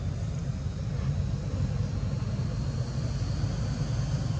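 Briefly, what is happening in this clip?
Steady low background rumble.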